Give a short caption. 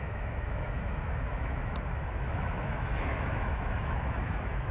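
Jet airliner engines at takeoff power on a departure.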